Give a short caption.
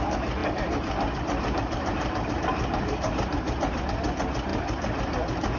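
Antique crawler tractor's exposed engine idling steadily with a fast, even beat.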